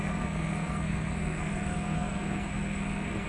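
S8-S468JP automatic edge banding machine running with a steady hum, a few constant higher tones held over it.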